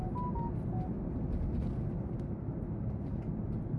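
Steady low road and engine rumble heard from inside a moving vehicle. A quick run of short tones sounds in the first second.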